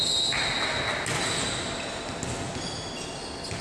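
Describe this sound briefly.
Indoor volleyball play in an echoing gym hall.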